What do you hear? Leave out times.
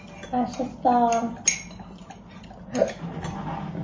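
Metal spoon and chopsticks clinking against porcelain crockery while eating, about half a dozen sharp separate clinks.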